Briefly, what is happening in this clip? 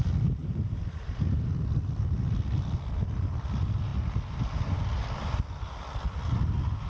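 Diesel tractor engines running steadily as an International 785 XL Turbo pulls a round baler through windrowed hay, with a heavy, uneven low rumble.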